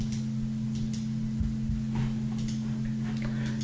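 A few faint, scattered clicks over a steady low hum.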